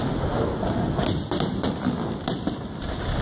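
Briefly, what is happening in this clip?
Fireworks finale.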